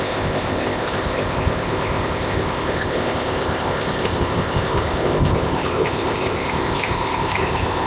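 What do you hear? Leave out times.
Pool water heard through a phone sealed in a plastic bag for underwater filming.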